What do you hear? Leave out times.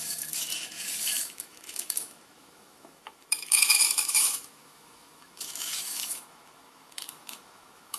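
Whole coffee beans rattling as a scoop digs into a canister of beans and tips them into a dosing ring on a scale.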